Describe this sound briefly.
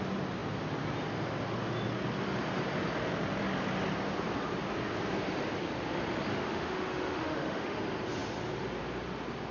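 Diesel locomotive running steadily while shunting a rake of passenger coaches.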